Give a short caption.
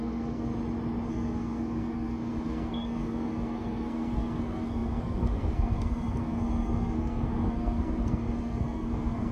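Heavy vehicle engine running steadily, a constant drone with a fixed hum.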